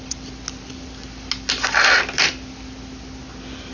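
Scissors cutting pieces off small coloured sticks: light handling clicks, then a short swish and one sharp snip about two and a half seconds in.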